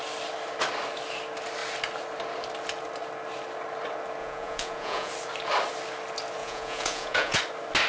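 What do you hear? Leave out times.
Chimney inspection camera knocking and scraping against the inside of the flue as it is worked down, with irregular sharp knocks over a loud steady hum.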